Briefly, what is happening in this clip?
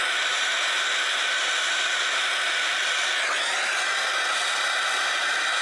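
Hose-fed gas soldering torch burning with a steady hiss as its flame heats the copper sweat joints of a Taco zone valve for soldering. The tone shifts briefly a few times as the torch is moved.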